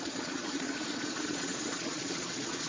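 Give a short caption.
Garden-hose spray nozzle jetting water hard into a plastic bucket, used as a high-pressure mixer to stir up sugar syrup for the bees: a steady rushing splash.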